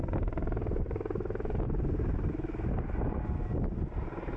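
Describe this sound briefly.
Distant Airbus H130 helicopter flying with a firefighting bucket slung beneath, its rotor and turbine heard as a steady drone. Wind rumbles on the microphone underneath.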